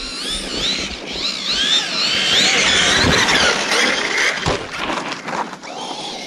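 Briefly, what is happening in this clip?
Brushless electric motor of a 6S 1/10-scale RC truck whining, its pitch rising and falling quickly as the throttle is worked.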